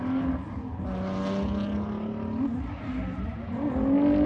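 A drift car's engine revving out on the track. It holds a steady note, climbs briefly, then rises and falls again near the end, over a haze of tyre and track noise.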